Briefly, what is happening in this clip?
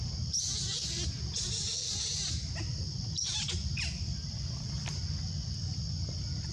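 Steady high drone of cicadas or other insects in the forest.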